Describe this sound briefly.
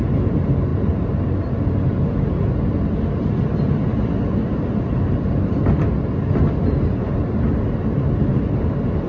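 R160A-2 subway car running along the track with a steady, loud rumble of wheels on rail.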